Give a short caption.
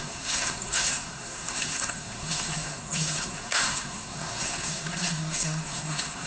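Metal spoon stirring a raw rice, minced-meat, tomato and herb stuffing in a bowl: soft scratching, squishing strokes.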